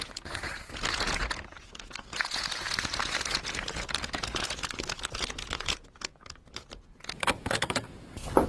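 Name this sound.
paper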